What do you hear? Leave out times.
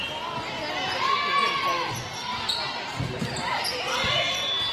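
Indoor volleyball play in a large echoing gym: players and spectators shouting and calling out, with repeated sharp smacks of the ball being hit and landing.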